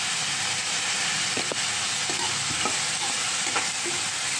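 Sliced potato and radish with greens frying in hot oil in a kadhai, sizzling steadily while being stirred, with a few light knocks of the stirring spoon against the pan.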